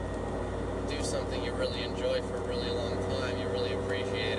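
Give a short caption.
Turbocharged Subaru WRX STI flat-four with a Milltek cat-back exhaust, heard from inside the cabin while cruising: a steady low exhaust drone and road noise, its pitch rising and falling slightly.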